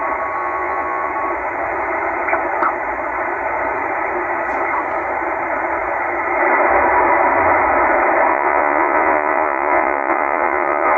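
Tecsun H-501X shortwave receiver hissing with band noise in upper-sideband mode as it is tuned across an empty stretch of the band. A steady whistle dies away about one and a half seconds in, and the hiss gets louder about six and a half seconds in.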